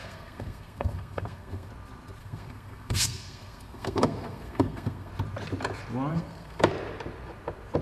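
Scattered clicks and knocks of a Torx T20 screwdriver and screws against a BMW X1's plastic door panel, the sharpest about three and six and a half seconds in, with a short rising squeak just before the second.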